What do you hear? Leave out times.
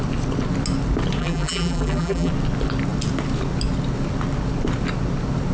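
A person quietly chewing a mouthful of chunky canned soup, with pieces of burger meat, potato, carrot and bean. A metal spoon taps and scrapes in a ceramic bowl.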